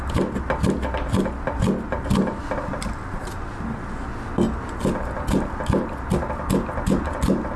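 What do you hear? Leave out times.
Kitchen knife chopping vegetables on a wooden cutting board.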